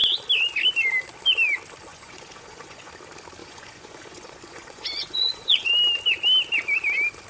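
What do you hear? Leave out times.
Water trickling steadily.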